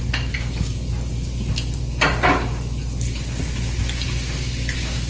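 Steady low hum of room tone with a few faint, brief clicks scattered through it.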